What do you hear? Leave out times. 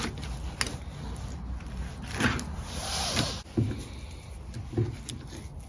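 Fillet knife cutting and scraping through a perch on a wooden cutting board.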